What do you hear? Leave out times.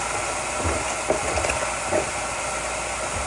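Onions and peppers frying in a hot skillet, a faint steady sizzle, with a few light knocks of kitchen things.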